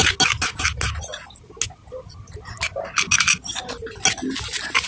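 Metal spoon clinking and scraping against a ceramic plate of rice porridge, a quick run of sharp taps in the first second and scattered ones after, with one loud clink about four seconds in.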